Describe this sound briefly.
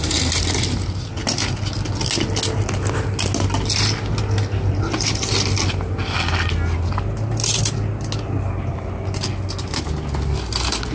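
Irregular crackles and snaps of dry twigs and brush being handled and broken, a dozen or so sharp ones scattered through, over a low steady rumble.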